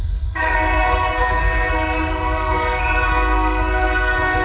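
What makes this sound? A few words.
train horn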